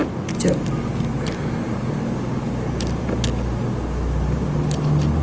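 Low background rumble that swells toward the end, with a few faint, scattered clicks.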